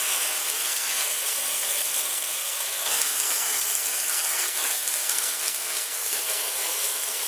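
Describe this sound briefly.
Angle grinder with a flap disc grinding a welded steel frame.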